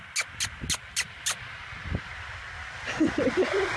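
A quick run of about seven sharp clicks, about four a second, made to call horses over. A short voiced call follows about three seconds in.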